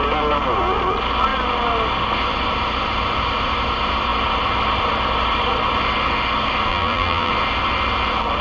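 Galaxy DX33HML CB radio receiving: a steady hiss of band static with faint, warbly voices of distant stations coming through near the start and again near the end.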